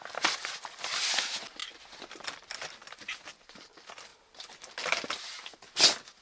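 Nylon seat of a Mission Mountain folding camp chair rustling and swishing as it is pulled over the chair's metal frame, in irregular bursts with the loudest swish about five and a half seconds in.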